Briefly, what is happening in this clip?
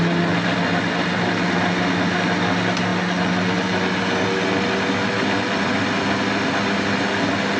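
Khind SM500P stand mixer's motor running, a steady whir that steps up in pitch as the speed dial is turned up from speed 1 through speed 4.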